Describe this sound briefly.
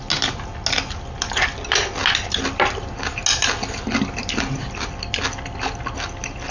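Close-miked eating sounds: irregular sharp clicks of a spoon and chopsticks against dishes mixed with wet mouth sounds of food being spooned and chewed.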